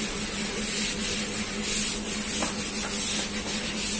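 Chalkboard duster wiping a blackboard in quick back-and-forth strokes: a faint swishing hiss that swells with each stroke, about two to three strokes a second.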